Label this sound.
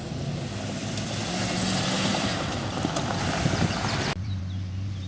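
jeep engine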